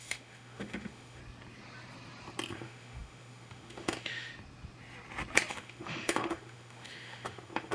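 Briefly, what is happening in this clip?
Kitchen knife slicing mini sweet bell peppers on a cutting board: irregular crisp cuts and knocks of the blade on the board, over a low steady hum.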